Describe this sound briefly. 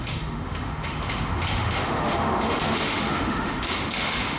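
Footsteps crunching on loose river-rock gravel, irregular.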